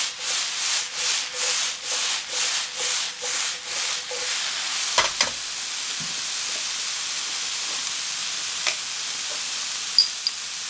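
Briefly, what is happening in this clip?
Cauliflower and aubergine cubes sizzling in a hot oiled wok on a gas burner.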